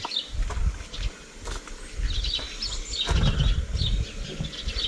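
Small birds chirping in short, quick calls over a low, uneven rumble, with a brief thump right at the start.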